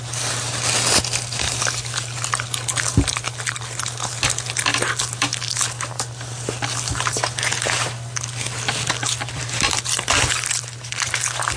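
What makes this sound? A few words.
plastic wrapper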